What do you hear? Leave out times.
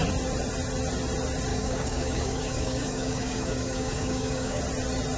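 Steady electrical hum.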